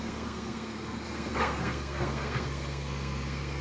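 Demolition excavator's diesel engine running with a steady low drone, and a quick run of four sharp knocks and clatters about one and a half to two and a half seconds in, like brick debris being struck or dropped.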